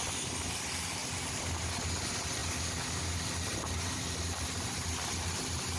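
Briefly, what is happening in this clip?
Long-tail boat's engine running steadily under way, a low drone with water rushing along the hull and wind on the microphone.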